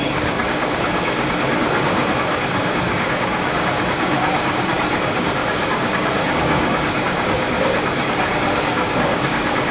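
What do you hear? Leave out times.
Metal lathe running during trapezoidal thread cutting, its spindle and gear train giving a steady mechanical drone with a constant tone.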